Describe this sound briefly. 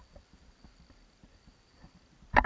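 Bursts of rattling knocks and clatter on a sit-on-top kayak, picked up through the camera fixed to the boat.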